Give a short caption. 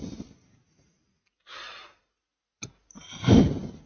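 A man breathing out audibly into a close headset microphone: four separate breathy exhales with silence between them.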